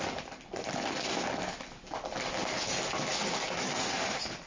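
Wrapping paper and tissue paper rustling and crinkling in several stretches as a gift is torn open by hand.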